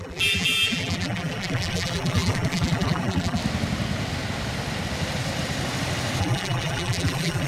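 A brief vehicle horn toot about half a second in, then motor vehicle engines running as auto-rickshaws and motorcycles drive through a flooded road, their wheels churning and splashing the water in a continuous rushing hiss.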